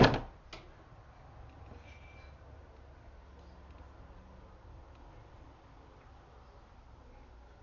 Opechensky Posad, Novgorodskaya region, Russia - Opechensky Posad July 28 2013 summer day door
Loud and awesome door squeak!